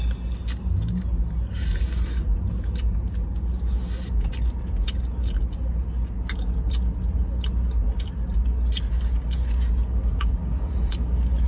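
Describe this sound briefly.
A person chewing and biting crispy fried chicken close to the microphone, with many small sharp crackles, over a steady low rumble of the car cabin.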